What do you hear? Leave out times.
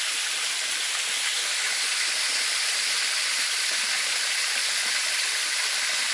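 Small waterfall pouring down rock and splashing into a shallow pool: a steady, even rush of falling water.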